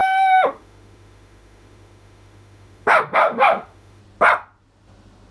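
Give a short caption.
Brown toy poodle barking and howling.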